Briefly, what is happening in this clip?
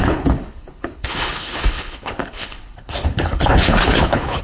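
Plastic bag and plastic food packaging crinkling and rustling as they are handled and opened, in irregular bursts with tearing and scraping sounds.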